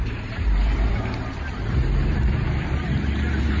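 A low, steady rumble of a motor vehicle's engine.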